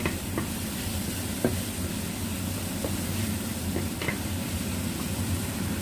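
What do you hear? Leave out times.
Chicken pieces sizzling in a non-stick frying pan as they are stir-fried with a wooden spatula.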